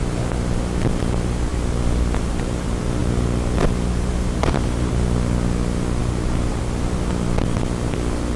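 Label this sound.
radio static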